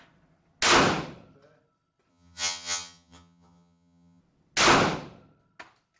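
Two loud, heavy gunshots about four seconds apart, each ringing on in the reverberant indoor range, from a hard-recoiling gun that the shooter has been told to lean into. Fainter, sharper shots from other lanes come between and after them.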